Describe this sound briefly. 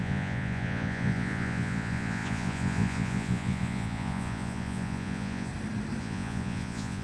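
Steady hiss of a garden sprinkler spraying water, over a steady low hum.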